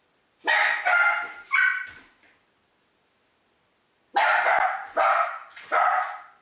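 Miniature pinscher barking in two runs of three barks, a couple of seconds apart, while left home alone.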